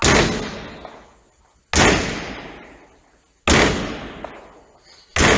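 Netball thrown against a wall in chest passes: four sharp thuds about every 1.7 seconds, each echoing for about a second in a large sports hall.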